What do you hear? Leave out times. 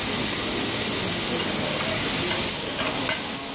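Water poured onto a hot teppanyaki griddle hissing and sizzling loudly as it flashes to steam, starting suddenly.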